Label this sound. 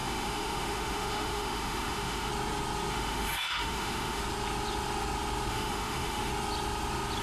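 motor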